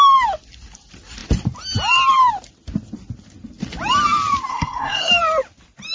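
Kittens mewing over and over, high calls that rise and fall, several overlapping, the longer ones near the end sliding down in pitch. A few soft knocks come in between.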